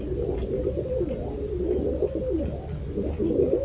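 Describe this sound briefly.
Several domestic pigeons cooing in overlapping bouts.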